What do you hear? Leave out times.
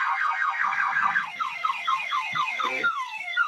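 Titan cellular boat alarm siren sounding, set off by opening the cabin's sliding door.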